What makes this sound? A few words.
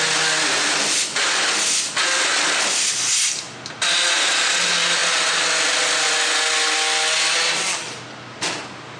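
power tool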